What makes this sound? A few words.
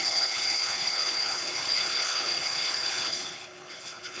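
wood lathe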